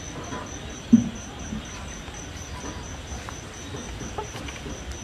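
A cricket chirping steadily, a high-pitched pulse repeating about five times a second, with one short thump about a second in.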